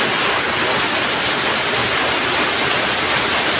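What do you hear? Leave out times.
Steady rain. A few clinks of dishes being washed in basins can be heard.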